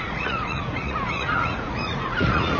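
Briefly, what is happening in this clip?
Ocean surf washing in slow swells, with a flock of birds keeping up a constant stream of short honking calls.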